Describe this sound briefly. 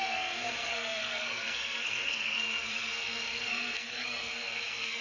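Large crowd applauding and cheering at length.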